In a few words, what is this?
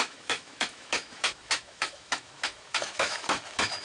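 hand tool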